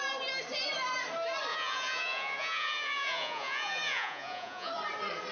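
Several raised voices calling and shouting over one another without a break, none of them clear enough to make out as words.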